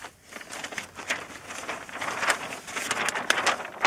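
Large paper chart sheet being lifted and flipped over, rustling and crackling, growing louder through the second half.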